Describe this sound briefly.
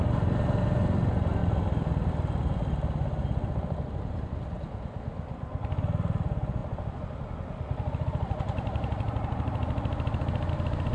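Royal Enfield Hunter 350's single-cylinder engine running as the motorcycle rides through city traffic, heard from the rider's seat.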